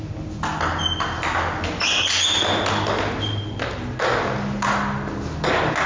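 Table-tennis rally: a celluloid ball clicking off bats and bouncing on the table in quick alternation, starting about half a second in, each click echoing in the hall.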